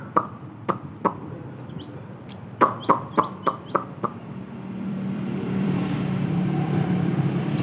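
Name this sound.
chick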